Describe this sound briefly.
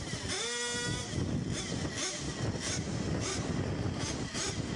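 Small engine of a radio-controlled scale kart revving up and down as it laps.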